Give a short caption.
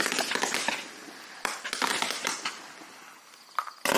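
Three-cake, 180-shot 1.4G compound fireworks cake (Raccoon Pro Line Metallic Wrath) firing: a rapid, continuous barrage of shots and breaks. It comes in waves.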